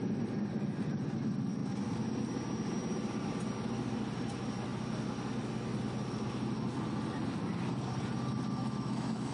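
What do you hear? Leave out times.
A passenger boat's engines droning steadily, heard inside the passenger cabin, with a deep hum under a constant rush.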